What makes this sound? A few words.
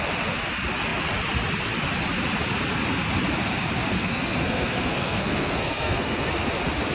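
ocean waves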